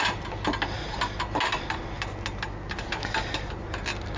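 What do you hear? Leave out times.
3/4-inch copper pipe being worked through a hand tube bender at a vise: irregular clicks, knocks and rattles of the copper tubing against the tool and bench.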